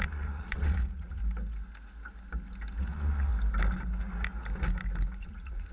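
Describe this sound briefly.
A double sculling shell being rowed, heard from its hull: water rushing along the boat under a heavy low rumble, with sharp clicks and clunks from the oars turning in their oarlocks.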